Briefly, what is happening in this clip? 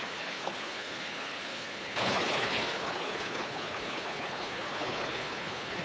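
Ocean waves washing in over a rocky, pebbly shore, swelling and easing in slow surges.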